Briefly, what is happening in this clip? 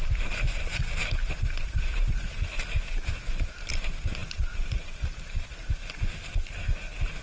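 Mountain bike rolling over a gravel forest road, heard as rapid low thumping through a chest-mounted GoPro's waterproof housing, with a few sharp clicks.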